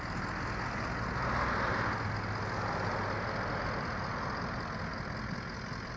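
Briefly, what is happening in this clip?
A vehicle engine idling steadily.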